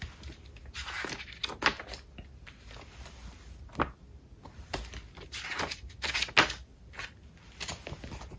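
Paper pages of a softcover booklet being turned and handled: a series of faint paper rustles and soft flaps.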